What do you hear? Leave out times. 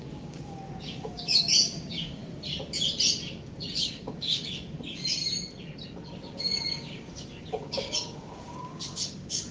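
Rooster making short, quiet calls, among many brief sharp clicks and chirps.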